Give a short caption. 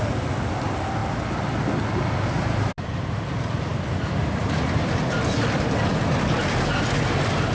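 Old Mercedes-Benz diesel trucks driving past in road traffic: a steady low engine rumble under road and tyre noise.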